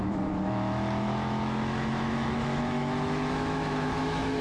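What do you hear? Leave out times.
SK Modified race car's V8 engine heard from inside the cockpit at racing speed.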